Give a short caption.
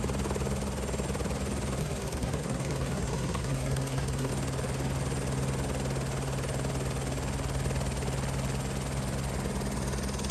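An Airbus H125 helicopter running on the ground, its turbine and main rotor giving a steady, unbroken hum.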